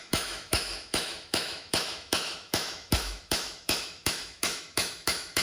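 Hammer tapping a socket used as a drift to drive a new core plug into a Land Rover Series engine block. Light, even blows come about two to three a second, each with a short metallic ring.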